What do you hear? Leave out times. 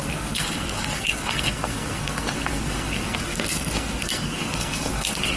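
Close-miked chewing and biting of a mouthful of nasi lemak with sambal and fried anchovies: wet chewing with small crunches and scattered short mouth clicks.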